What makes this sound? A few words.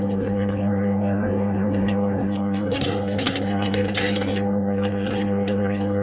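aluminium foil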